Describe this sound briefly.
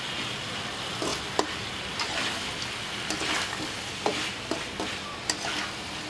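Chicken frying in a large aluminium kadai with a steady sizzle, while a plastic spatula stirs and scrapes against the pan in irregular clicks.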